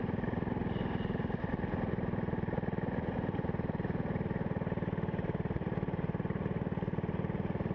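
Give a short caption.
Small engine of a motorized trike running steadily under way.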